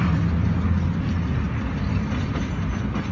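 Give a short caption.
Steady vehicle road noise.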